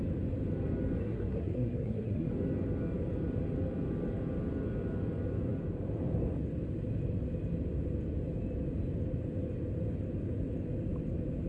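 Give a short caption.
Steady low rumble of a double-stack container freight train rolling along.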